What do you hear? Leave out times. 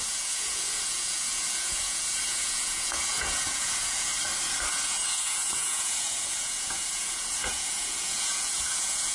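Diced meat sizzling steadily in a large black steel pan over a wood fire, stirred with a wooden spatula, with scattered clicks and scrapes.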